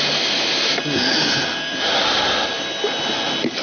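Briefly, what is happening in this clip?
Handling noise at a boat's side as a landing net on a metal pole is worked over the water.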